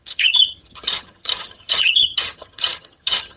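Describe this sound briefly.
Caged prenjak merah (ashy tailorbird) calling in rapid runs of short, sharp chirps with brief pauses between them, mixed with dry clicks. This is its fighting call, the kind keepers play as a lure.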